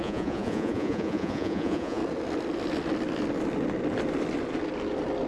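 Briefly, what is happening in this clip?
Steady rolling noise of an electric skateboard riding on city pavement, with traffic around it.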